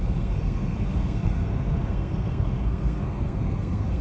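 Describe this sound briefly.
Steady low rumble of a car's engine and tyres on the road, heard inside the moving car's cabin.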